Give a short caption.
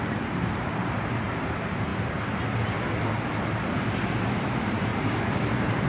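Steady road traffic noise: an even, unbroken wash of vehicle sound.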